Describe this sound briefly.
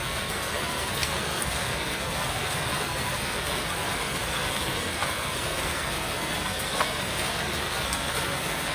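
Heavy rain falling steadily, drumming on corrugated metal roofs.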